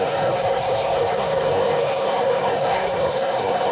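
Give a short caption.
A woodworking power tool's motor runs at a steady high whine, cuts out briefly, starts again and winds down with falling pitch.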